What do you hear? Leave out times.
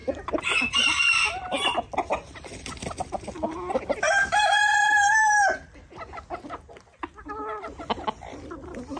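A flock of backyard chickens clucking and squawking.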